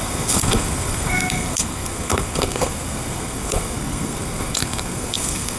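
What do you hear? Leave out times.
Small plastic Lego pieces being handled and pressed together: scattered sharp clicks and taps at irregular intervals.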